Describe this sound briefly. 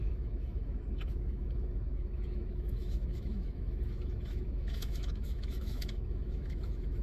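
Steady low rumble of a car idling, heard from inside its cabin.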